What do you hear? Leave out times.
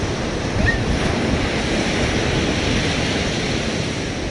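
Sea surf breaking on a sandy beach.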